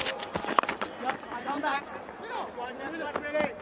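A single sharp knock of a cricket bat striking the ball about a second in, followed by scattered voices from the field.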